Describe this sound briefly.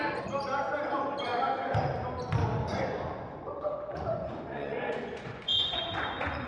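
Basketball game on a hardwood gym floor: the ball bouncing in repeated sharp knocks, with players' indistinct voices calling out, echoing in the hall.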